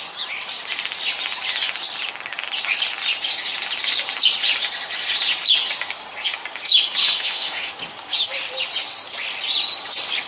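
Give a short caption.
Common starling singing: a long rambling run of short whistles, many of them slurring downward, mixed with clicks.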